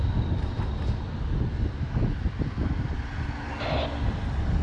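A fire engine running close by makes a loud, steady low rumble, with a short hiss about four seconds in.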